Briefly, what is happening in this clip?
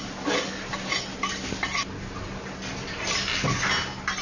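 Metal spoon tapping and scraping inside a small stainless-steel bowl, knocking salt out into a mixing bowl of flour: a string of irregular metallic clinks.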